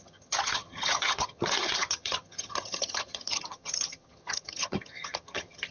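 Foil Pokémon TCG booster pack wrapper crinkling and being torn open by hand, in a run of irregular crackling rustles.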